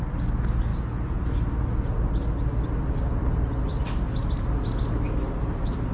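Small birds chirping in short, scattered high calls over a steady low rumble of outdoor city ambience.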